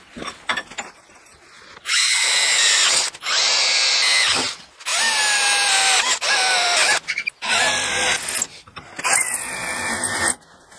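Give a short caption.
A run of light clicks and knocks.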